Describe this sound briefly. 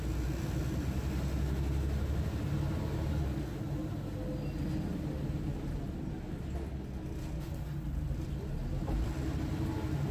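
Scania OmniTown bus heard from inside the saloon while under way: a steady low engine drone and road rumble, the engine note rising and falling with speed.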